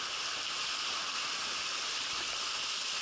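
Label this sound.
rushing water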